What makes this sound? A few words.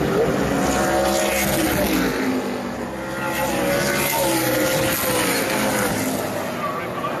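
race car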